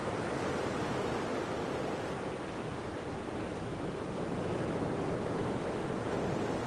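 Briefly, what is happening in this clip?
Ocean surf washing and breaking against a rocky shore.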